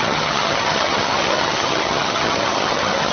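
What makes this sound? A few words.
creek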